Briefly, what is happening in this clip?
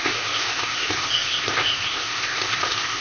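Steady background hiss with scattered soft clicks and rustles as wild mushrooms are picked by hand from forest soil.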